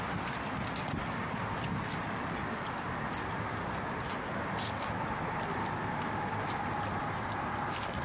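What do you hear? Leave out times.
Steady outdoor background noise with scattered light clicks and jingles: sandal footsteps on asphalt and a leashed dog's gear as handler and dog walk.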